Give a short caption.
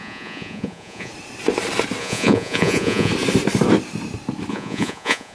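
Handling noise from unboxing.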